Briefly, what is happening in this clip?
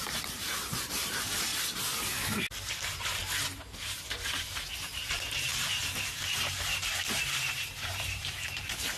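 Wet mud plaster mixed with straw, smeared and pressed by hand onto a wall and bamboo lattice.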